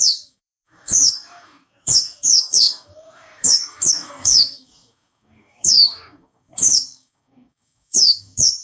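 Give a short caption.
Buxtoni white-eye (pleci) giving short, sharp, high calls that each drop in pitch, about fifteen in irregular runs of two to four.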